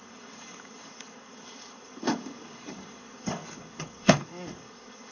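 Honeybees buzzing around an open beehive, with a few sharp knocks, the loudest about four seconds in, as the hive's metal-covered lid is set back down on the wooden box.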